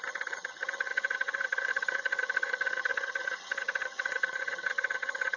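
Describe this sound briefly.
2001 Toyota Corolla engine running at idle with a knocking rattle, which the owner puts down to the power steering pump.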